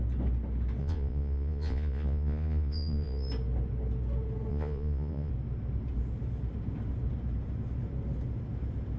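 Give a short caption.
Train running on rails: a steady low rumble.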